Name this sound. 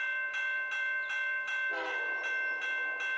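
train horn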